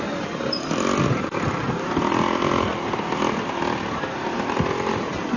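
Busy street ambience: the engines of passing vehicles, among them a motorcycle, running past, rising and falling in pitch.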